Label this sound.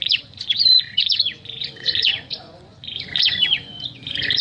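tailorbird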